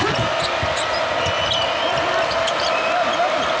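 Basketball arena crowd noise, with a basketball bouncing and short sneaker squeaks on the hardwood court.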